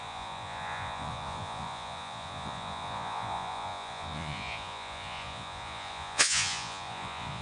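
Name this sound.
air rifle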